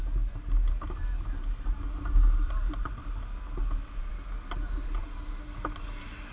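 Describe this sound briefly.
Wind buffeting the microphone of a camera mounted under a hang glider's wing.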